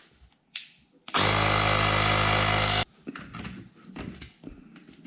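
Small cordless portable air compressor switched on and running loud and steady for under two seconds, then cut off sharply. A few clicks come before it, and light handling knocks follow.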